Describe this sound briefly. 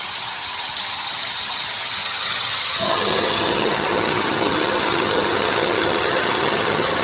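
Compressed air hissing loudly from a blow gun on a coiled air hose.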